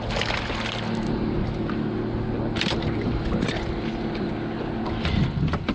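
A steady, even motor hum, with two sharp knocks about three seconds in and a few lighter clicks near the end while a fish is reeled up to the boat.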